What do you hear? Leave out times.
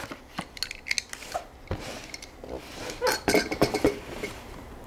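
Cardboard box of an all-in-one liquid CPU cooler being handled and opened by hand: irregular scraping, tapping and rustling of cardboard flaps.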